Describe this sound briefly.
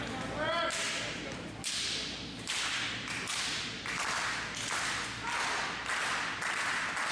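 Wrestling crowd clapping in unison.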